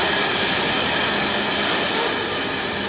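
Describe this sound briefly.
Freight train hopper wagons rolling past: a steady rumble and clatter of wheels on rail.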